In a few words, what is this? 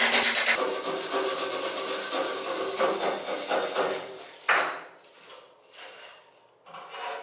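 scissors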